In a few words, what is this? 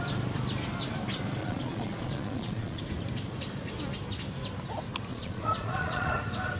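chicken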